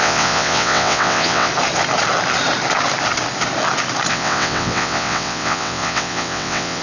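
A horse's hooves clip-clopping on a gravel arena as it goes around under a rider, growing fainter as it moves away.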